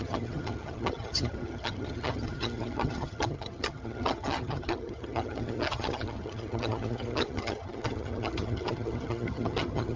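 Sped-up, fast-forwarded sound of a mobility scooter ride: a steady motor hum with a constant low rumble and many rapid, irregular clicks and knocks from the scooter jolting along.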